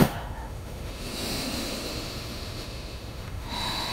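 A woman breathing faintly: two long, slow breaths in and out while holding a yoga pose.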